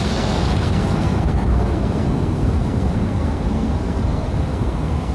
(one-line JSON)
{"title": "Flughafen Berlin-Tegel (TXL), Flughafen Tegel, Berlin, Deutschland - Berlin. Flughafen Tegel – Überflug", "date": "2011-06-05 19:30:00", "description": "Standort: Wanderweg am westlichen Ende des Flughafens. Blick Richtung West.\nKurzbeschreibung: Jogger, Passagiermaschine, Fahrradfahrer.\nField Recording für die Publikation von Gerhard Paul, Ralph Schock (Hg.) (2013): Sound des Jahrhunderts. Geräusche, Töne, Stimmen - 1889 bis heute (Buch, DVD). Bonn: Bundeszentrale für politische Bildung. ISBN: 978-3-8389-7096-7", "latitude": "52.56", "longitude": "13.26", "timezone": "Europe/Berlin"}